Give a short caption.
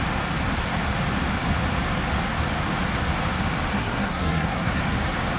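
Used oil-fired forced-air mobile-home furnace running: a steady low rumble from the oil burner firing and the blower fan.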